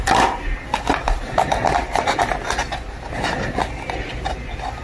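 A clear plastic mixing cup and a wooden stir stick being handled: one sharp click near the start, then a run of light clicks and taps.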